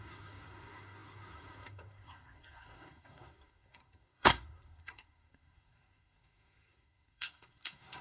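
Miele W2241 front-loading washing machine humming steadily, the sound stopping about one and a half seconds in. Then a loud sharp click about halfway through, and two more clicks with a brief rustle near the end.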